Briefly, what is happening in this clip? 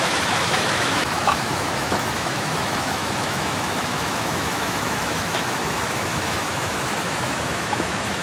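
A small forest brook rushing and splashing over a little cascade, a steady water noise.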